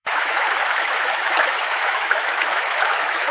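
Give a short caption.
Shallow stream running over stones.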